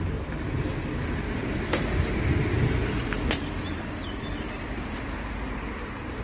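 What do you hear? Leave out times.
Outdoor ambience while walking a dirt path.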